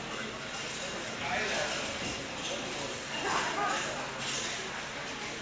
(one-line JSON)
{"title": "berlin: friedelstraße - the city, the country & me: night traffic", "date": "2012-07-07", "description": "cyclists, passers by, taxis\nthe city, the country & me: july 7, 2012", "latitude": "52.49", "longitude": "13.43", "altitude": "46", "timezone": "Europe/Berlin"}